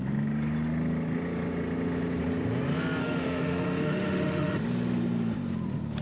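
Snowmobile engine running and pulling away. Its pitch rises as it speeds up shortly after the start and again about two and a half seconds in, falls back around four and a half seconds in, then cuts off just before the end.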